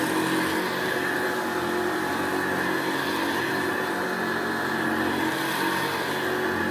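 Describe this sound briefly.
Hoover Senior 652A upright vacuum cleaner running steadily on a carpet.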